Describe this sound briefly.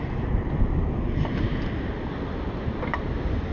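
Steady wind and moving river water on an open aluminum fishing boat. A few light knocks and clicks come from gear being handled in the boat.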